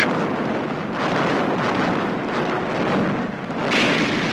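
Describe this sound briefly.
Continuous dense roar of a warship's anti-aircraft guns firing against attacking torpedo planes.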